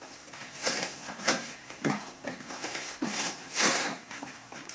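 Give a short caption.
Two English springer spaniel puppies chewing and tearing at a cardboard box: irregular scratchy rips and crinkles of cardboard.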